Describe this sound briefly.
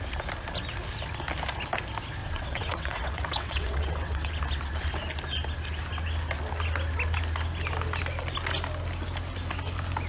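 Ducklings pecking feed from a plastic basin: a rapid, irregular pattering of small taps, with a few soft peeps now and then.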